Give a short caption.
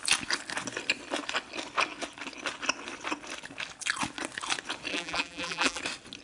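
Close-miked chewing of a fresh rice-paper spring roll with lettuce and herbs: moist crunching of the leaves and wet mouth sounds, a steady run of small crackles with a few louder crunches.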